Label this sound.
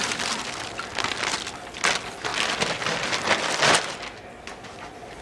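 rustling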